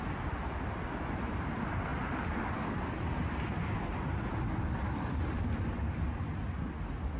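Steady city street traffic noise with a low rumble.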